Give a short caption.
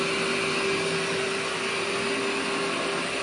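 Workhorse upright vacuum cleaner running steadily as it is pushed back and forth over carpet, a continuous motor and suction noise with a steady hum.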